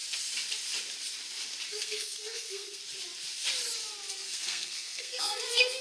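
Indistinct children's voices, a few short falling calls and then a longer held one near the end, over a steady hiss.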